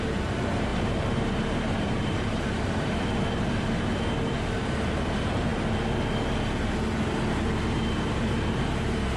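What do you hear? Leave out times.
Tunnel shotcrete spraying rig at work, its engine and concrete pump running with a steady, even hum while the boom sprays concrete onto the rock wall.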